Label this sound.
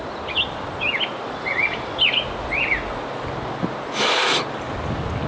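gear handling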